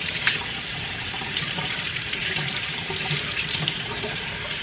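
A steady rushing hiss, like running water, under a few faint clicks and knocks of handling.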